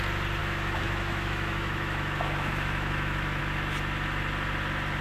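An engine aboard a fishing boat running with a steady, even drone.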